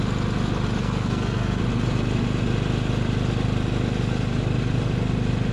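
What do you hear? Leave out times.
Husqvarna front-deck ride-on mower running steadily with its cutting deck engaged, mowing tall rough grass and weeds. The engine grows a little quieter as the mower moves away.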